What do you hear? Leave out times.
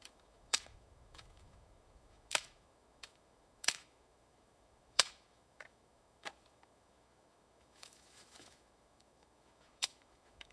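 Wood being worked by hand. First comes a string of separate sharp knocks.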